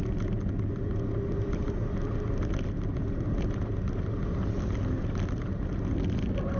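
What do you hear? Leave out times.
Mountain bike rolling over a street of hexagonal concrete pavers: a steady, loud rumble from the tyres and frame, with constant fine rattling as the wheels cross the joints between the blocks.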